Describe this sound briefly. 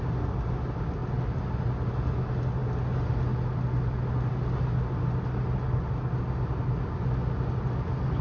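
Cabin noise inside a Mahindra Scorpio Classic S11 at expressway speed: a steady low drone from its diesel engine under a constant rumble of road and tyre noise from BFGoodrich All-Terrain tyres, in a cabin with no added sound damping.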